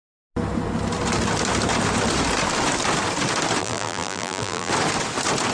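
Heavy rain falling, a steady hiss with scattered sharp patters, starting about half a second in.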